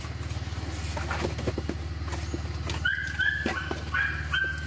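A dog whining in a run of short high-pitched cries starting about three seconds in, over the steady hum of an idling engine, with scattered knocks of coconuts being handled.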